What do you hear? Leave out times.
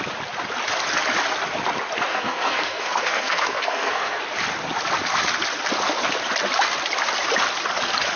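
Small waves lapping and trickling against the hull of an inflatable packraft, a steady watery splashing with scattered light ticks.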